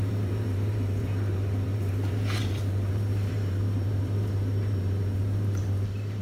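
A steady low mechanical hum that drops a little about five and a half seconds in, with one faint tap about two and a half seconds in.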